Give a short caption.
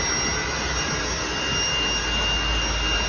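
Hair dryer running steadily: a constant rush of air with a thin, high whine over it.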